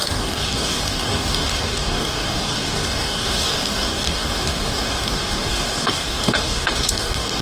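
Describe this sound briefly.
Hatchet chopping into a thin tree trunk.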